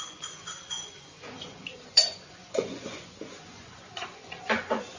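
Kitchen utensils clinking and knocking against a pot: a quick run of light ticks, about three or four a second, in the first second, then several separate sharper knocks and clinks.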